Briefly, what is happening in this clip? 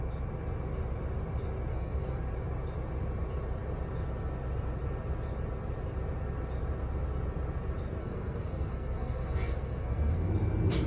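Onboard a NovaBus LFS CNG city bus under way: its Cummins ISL-G 8.9-litre six-cylinder natural-gas engine drones steadily under road noise, heard from inside the cabin.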